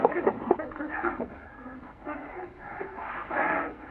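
A woman's faint, wordless moaning and sobbing in the thin, narrow sound of a 1946 radio drama recording, coming in short scattered bursts.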